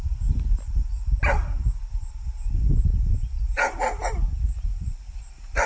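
A dog barking in short bursts: one bark about one and a half seconds in, a quick run of three around the middle and two more near the end, over a steady low rumble.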